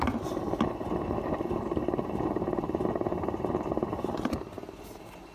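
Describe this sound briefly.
Hotpoint front-loading washing machine in its wash cycle, the drum turning and churning a very sudsy load with a steady whir.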